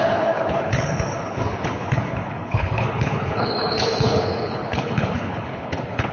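Volleyballs being struck and bouncing on a gym floor: many sharp, irregular smacks and thuds, several a second, over a steady background hubbub.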